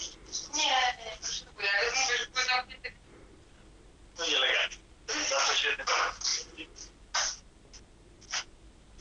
Poznan, Mateckiego street - speaker phone phone speaker into mic
it's a recording of a phone call. My friend had to put away his phone but he didn't disconnect the call so I turned on the loud speaker on my phone and placed the recorder next to it. You can hear distorted conversations and noises form the reception desk at the Grand Theater in Poznan. There is speaker installed in the reception room and a microphone on the other side of a glass window. It's used to talk to the receptionist and it picks up all the sounds from the staircase, back entrance. You can hear sounds from this speaker as well. You will also notice the whole recording is choppy due to nosie gate effect commonly used by cell phone operators in order to remove background noise from the person who isn't talking. (sony d50)
Poznań, Poland, 7 May